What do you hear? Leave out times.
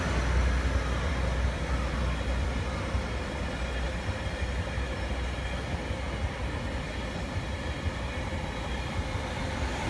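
DE10 diesel-hydraulic locomotive hauling a train of rail cars past.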